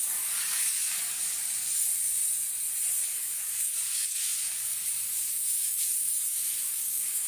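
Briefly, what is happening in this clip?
A steady hiss of air or gas under pressure.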